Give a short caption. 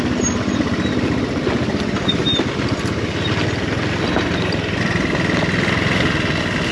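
Motor scooter engine running steadily as it carries riders over a rough dirt track, mixed with road noise.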